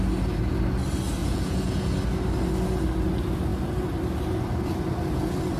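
Steady mechanical hum and rumble with two low steady tones, unchanging throughout.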